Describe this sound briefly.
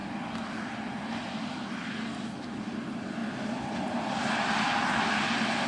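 John Deere 6175R tractor's diesel engine running under load as it pulls a Krone Swadro rotary rake rowing up straw.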